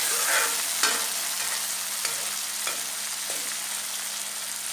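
Chopped tomatoes and onion sizzling in oil in a metal kadhai while a metal ladle stirs them, scraping and knocking against the pan about once a second.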